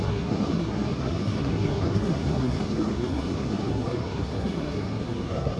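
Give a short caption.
Roundhouse turntable rotating with a steam locomotive on it.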